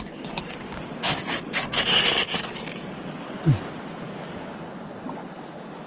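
Rustling and scraping from handling close to the microphone, starting about a second in and lasting about two seconds, over a steady background hiss.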